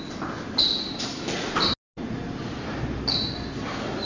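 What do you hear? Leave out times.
Shoes squeaking and scuffing on a wooden floor under quick sparring footwork: about six short, sharp, high squeaks with a reverberant hall sound.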